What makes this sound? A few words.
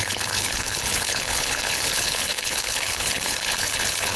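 frying steak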